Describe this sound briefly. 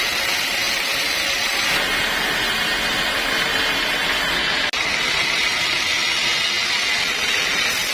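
Band sawmill cutting a teak log: the blade running through the wood over the saw's motor, a steady loud sawing noise whose tone shifts abruptly several times.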